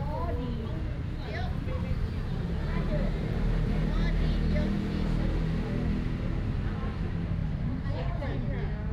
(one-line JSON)
{"title": "西雅里, Hsinchu City - A lot of old people in the park", "date": "2017-10-06 15:59:00", "description": "old people playing chess, A lot of old people in the park, fighter, traffic sound, birds sound, Binaural recordings, Sony PCM D100+ Soundman OKM II", "latitude": "24.80", "longitude": "120.95", "altitude": "19", "timezone": "Asia/Taipei"}